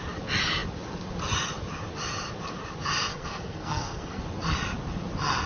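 A man breathing hard through his open mouth, about ten short hissing breaths in and out, from the burn of the siling labuyo (bird's eye) chilies he has eaten.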